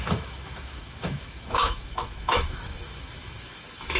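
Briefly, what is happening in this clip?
A string of sharp clicks and knocks, irregularly spaced.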